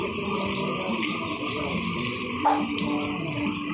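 Heavy rain falling on flooded, muddy ground: a steady hiss of rain and running water. A single brief sharp sound stands out about two-thirds of the way in.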